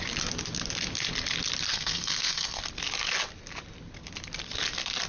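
Foil trading-card pack wrapper crinkling and tearing as it is opened. Dense crackling for about three and a half seconds, then a few softer crinkles near the end.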